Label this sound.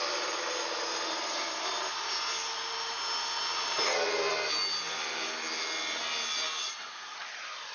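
circular saw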